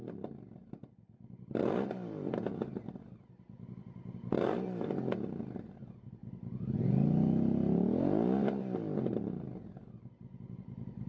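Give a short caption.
Honda CRF1000 Africa Twin's parallel-twin engine, breathing through a Lextek GP8C aftermarket silencer, being revved at a standstill.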